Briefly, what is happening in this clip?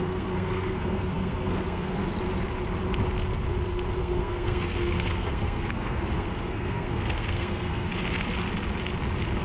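Steady rumbling noise of wind on the microphone and tyres rolling over a gravel track, with a faint steady hum underneath.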